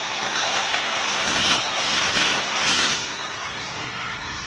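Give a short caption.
Passenger train running past close by.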